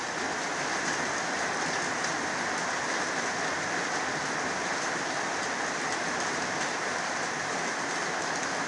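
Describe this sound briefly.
Heavy rain falling steadily: an even, unbroken rush of rain with no let-up.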